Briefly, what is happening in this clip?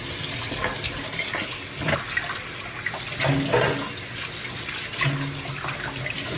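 Tap water running and splashing into a stainless steel sink while dishes, a bowl and cutlery are washed and knocked against the steel and a wire dish rack, with many sharp clatters.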